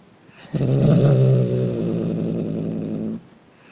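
Bengal kitten growling low with a feathered toy clamped in its mouth: one long growl starting just under a second in and stopping about three and a half seconds in. It is a possessive growl, the kitten guarding its toy prey.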